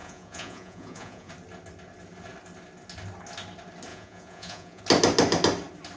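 Metal spoon stirring cooked rice in a steel pan, with light scraping clicks. About five seconds in, a quick run of loud metal clinks, and one more sharp clink near the end.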